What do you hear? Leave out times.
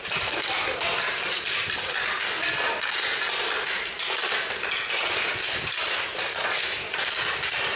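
Hockey practice: many sharp, irregular clacks of sticks and pucks over a steady scraping hiss.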